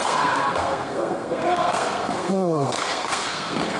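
Inline hockey play on a plastic rink floor: several sharp clacks of sticks and puck, and players shouting, with one loud falling call of a name about two and a half seconds in, all echoing in a large hall.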